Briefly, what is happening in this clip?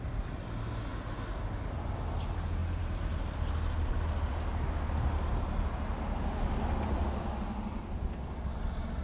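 Heavy diesel logging trucks and car traffic passing on a street, a steady engine and tyre rumble.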